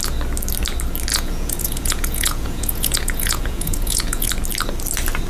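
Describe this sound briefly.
Wet mouth sounds close to a microphone: continuous licking and saliva smacking for spit painting, a dense run of quick moist clicks.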